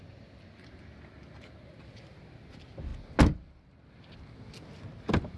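A 2014 Jeep Compass side door slammed shut with one loud thump about three seconds in, followed about two seconds later by a sharp click of a door latch and handling noise as a front door is worked.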